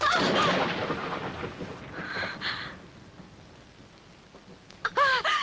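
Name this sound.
thunderstorm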